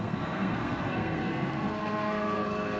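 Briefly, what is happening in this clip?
Radio-controlled model aircraft engines in flight: a steady engine note.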